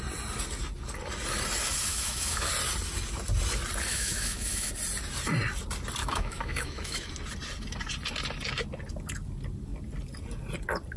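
Steady low rumble inside a car's cabin, with quiet chewing and handling noises and a few sharp thumps, the loudest about three and five seconds in.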